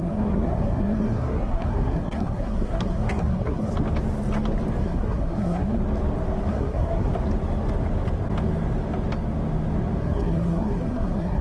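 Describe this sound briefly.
Jeep Wrangler engine running steadily while driving a rough dirt track, with a low rumble and scattered faint clicks and knocks.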